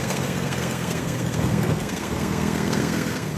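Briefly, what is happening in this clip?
Small motorcycle idling with an even chug.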